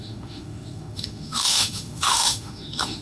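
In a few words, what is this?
crackers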